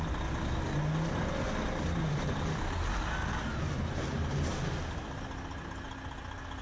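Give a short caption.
Diesel engines of a tractor and a grain truck running steadily while a grain cart unloads corn into the truck.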